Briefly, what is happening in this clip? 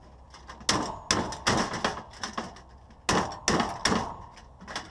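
Hand tools and a hammer knocking and prying the lamp sockets off a fluorescent light fixture's sheet-metal housing: irregular runs of sharp knocks and cracks, with short pauses between the bouts.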